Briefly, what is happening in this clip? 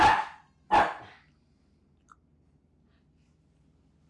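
Three short, loud slurps of hwachae fruit punch sipped off a wooden spoon close to the microphone.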